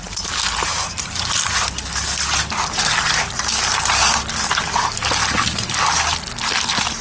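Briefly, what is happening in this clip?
Wet squelching and squishing of hands kneading raw chicken pieces with spice paste, onion and mustard oil in a steel bowl, in irregular squeezes.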